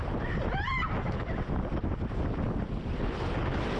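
Water rushing under a large inflatable family raft as it slides down a water slide, with wind buffeting the microphone. A couple of short rising squeals sound about a second in.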